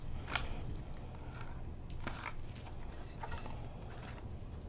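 A plastic squeeze bottle of Elmer's glue squeezed upside down into a plastic cup, giving a few short, scratchy squirting sounds as the thick glue comes out.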